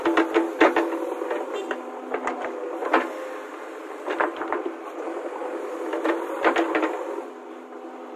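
JCB 3DX backhoe loader digging: its diesel engine runs steadily while the arm and bucket make sharp clanks and knocks in clusters every couple of seconds as they bite into and lift the soil.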